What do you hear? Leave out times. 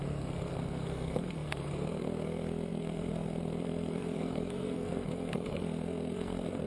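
2006 Yamaha WR250F dirt bike's 250 cc four-stroke single-cylinder engine running under load along a dirt trail, its pitch stepping up and down several times with throttle and gear changes. Loose stones clatter and scrape under the tyres.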